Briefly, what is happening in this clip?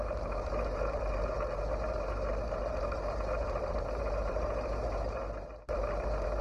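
Siemens-Halske Sh 14A seven-cylinder radial engine of a VL Viima II biplane running steadily at low power while the plane taxis on grass.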